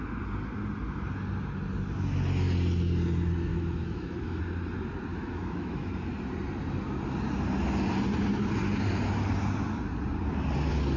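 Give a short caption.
Street traffic: several cars pass one after another, each rising and fading with engine hum and tyre noise.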